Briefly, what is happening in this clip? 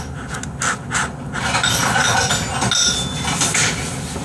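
Tableware handled on a table: a run of light clinks and knocks of dishes and cutlery.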